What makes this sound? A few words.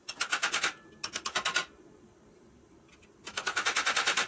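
hammer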